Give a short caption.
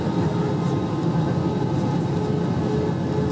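Steady cabin noise inside an Airbus A321 on approach.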